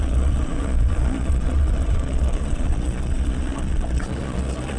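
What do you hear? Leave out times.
Wind rumbling on the microphone, with tyre noise, while a bicycle is ridden along a trail.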